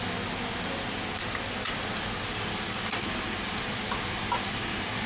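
Scattered light clicks and taps, about a dozen at an irregular pace, from fingers handling and pressing a smartphone's plastic back cover and fingerprint sensor, over a faint steady hiss.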